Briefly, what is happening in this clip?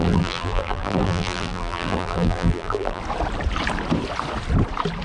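Sea kayak moving through choppy water: paddle strokes and water slapping against the hull at irregular moments, with wind gusting on the microphone.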